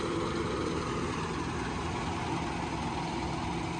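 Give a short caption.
Kartar 4000 Crop Cruiser combine harvester running steadily at close range, its engine and threshing machinery working as it harvests paddy.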